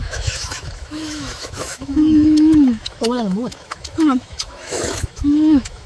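A woman's wordless hums of enjoyment, "mmm" sounds, several short ones and one held for about a second, while she chews with wet mouth clicks and smacks.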